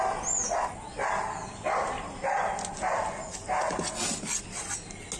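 A dog barking over and over at an even pace, about three barks every two seconds. Near the end, a couple of sharp clicks as a knife cutting a steamed pitha meets the steel plate.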